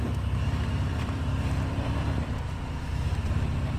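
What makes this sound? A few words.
SUV engine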